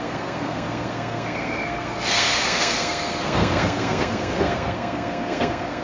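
Inside the cab of an Enshu Railway 1000-series electric train: a steady low rumble, a short beep about a second in, then a loud burst of compressed-air hiss from the train's air system, followed by a few low clunks.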